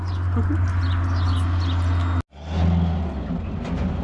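Pickup truck engine running with a steady low hum, then moving off; the sound cuts out completely for a moment about halfway through. Small birds chirp in the background.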